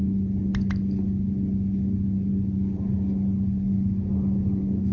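Steady low hum of room tone, with two faint ticks about a second in.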